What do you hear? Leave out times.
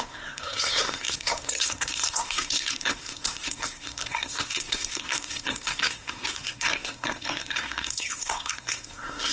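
Close-miked chewing and biting of cooked frog meat: a steady run of small wet clicks, smacks and crunches from the mouth.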